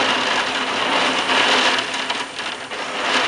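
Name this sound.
rain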